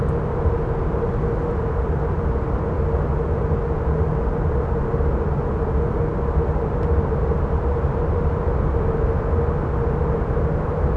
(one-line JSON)
{"title": "Bismarckstr., Cologne, Germany - railroad embankment, passing trains", "date": "2012-12-04 22:00:00", "description": "the whole area is dominated by the sound of trains, freight trains and their echoes can be heard all night, in the streets and backyards.\n(Sony PCM D50)", "latitude": "50.94", "longitude": "6.93", "altitude": "56", "timezone": "Europe/Berlin"}